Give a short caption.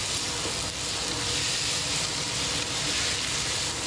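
Minced beef sizzling steadily as it fries in hot oil, with a few brief knocks.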